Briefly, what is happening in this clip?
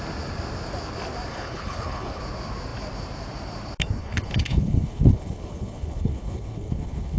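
Outdoor ambience of steady distant traffic hum.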